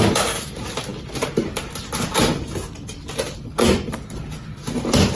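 Cardboard shipping box being opened with a knife: the packing tape slit and the flaps pulled open, with four sharp knocks among quieter scrapes and taps.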